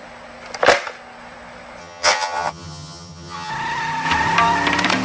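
Two sharp cracks about a second apart over a low steady hum, then a car approaching fast, its engine and tyre noise rising and dropping in pitch as it passes near the end.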